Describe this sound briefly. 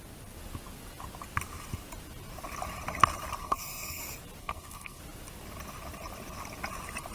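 Scuba diver breathing through a regulator underwater.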